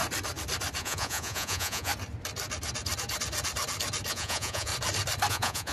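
Frameless hacksaw blade, held in the hand, sawing through a 2-inch plastic drain pipe in rapid, even back-and-forth strokes. There is a brief pause about two and a half seconds in.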